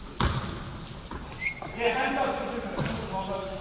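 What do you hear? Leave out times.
A handball bouncing and slapping on a sports hall's wooden floor, mixed with players' running footsteps and shouted calls, all echoing around a large hall.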